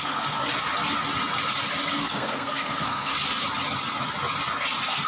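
Water boiling hard in a pot under a glass lid, a steady bubbling hiss, with a thin steady high tone running underneath.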